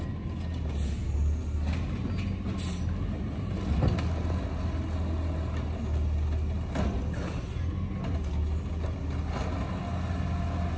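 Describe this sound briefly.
Natural-gas automated side-loader garbage truck at work: its engine runs with air-brake hisses and sharp clanks as the mechanical arm grabs curbside bins.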